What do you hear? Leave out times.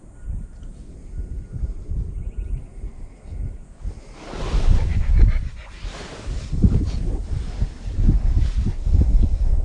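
Wind buffeting the microphone in irregular gusts, with rustling and small knocks as a young German shepherd puppy moves about on a raised mesh dog cot.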